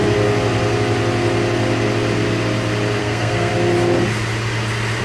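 Final chord of a grand piano ringing out softly for about four and a half seconds, then stopping as it is damped, leaving only a faint low hum.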